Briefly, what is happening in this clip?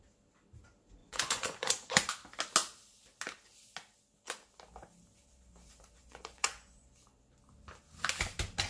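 Crinkling and rustling of snack boxes and a drink-powder packet being handled and emptied, with a few sharp knocks of things set down on a stainless steel counter.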